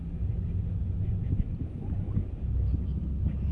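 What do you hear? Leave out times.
Engine and road noise inside a passenger van driving along a road: a steady low rumble with the engine note rising and falling as it changes speed.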